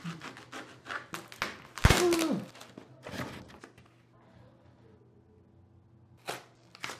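Parcel packaging being torn open and handled: the padded mailer and cardboard crinkle and rustle in quick crackly bursts, with one loud thunk about one and a half seconds in. After that it goes quieter, and a couple of sharp plastic clicks come near the end as the SSD's blister pack is handled.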